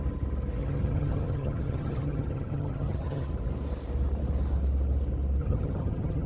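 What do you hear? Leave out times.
Small pilot speedboat's engine running steadily with a low drone, over water splashing and wind on the microphone.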